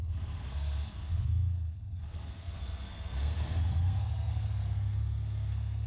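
Engines running hard under load as a six-wheel-drive Pinzgauer tows a stuck 4x4 on a chain through deep snow and mud: a deep rumble that surges about one and a half seconds in and again around four seconds.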